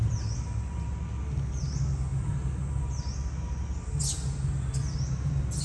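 A bird repeating a short, high chirp about every second and a half, over a steady low rumble. Scratchy rustles come in a few times from about four seconds in.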